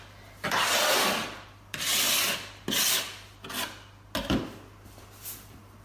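Scraper drawn in a series of strokes over a VW Beetle's steel engine lid, lifting paint softened by chemical stripper. The strokes grow shorter and fainter toward the end.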